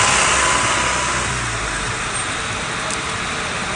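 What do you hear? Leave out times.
Steady road traffic noise on a busy multi-lane road.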